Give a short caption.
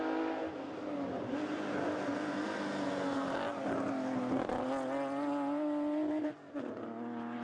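Rally car engines at full racing throttle, revving up through the gears and dropping back at each shift and under braking, as cars pass at speed on a tarmac stage. The first car is a Porsche 911 with an air-cooled flat-six.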